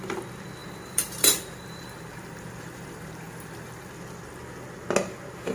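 A steel spoon knocks against a nonstick pan of cooking chicken curry three times, then a glass lid clatters down onto the pan twice near the end, over a low steady hiss from the curry cooking.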